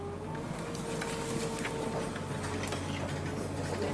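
Tracked skid-steer loader's engine working under load with a steady whine, dragging a ride-on mower up out of a ditch by rope. Sticks and brush snap and crackle as the mower is pulled through them.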